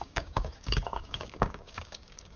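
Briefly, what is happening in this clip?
Stones knocking and clattering against other stones as rocks are lifted from a dry-stone wall and tossed onto a rubble pile: a dozen or so sharp knocks at irregular intervals.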